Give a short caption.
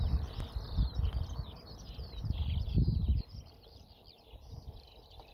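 Many songbirds singing at once, a dense chorus of overlapping chirps and trills.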